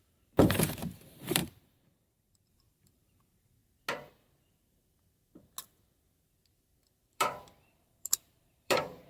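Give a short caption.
A dozen or so irregular, sharp knocks and taps, each ringing off briefly.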